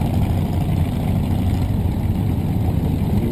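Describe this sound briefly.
Several motorcycle engines running close by: a steady low rumble of idling engines.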